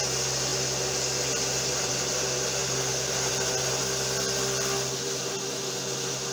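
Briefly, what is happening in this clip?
Homemade CNC router milling plywood: its 775 DC spindle motor runs a 2.5 mm three-flute cutter through the sheet with a steady whine over the cutting noise.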